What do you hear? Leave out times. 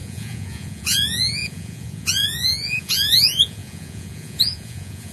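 Male canary calling 'cuit cuit'.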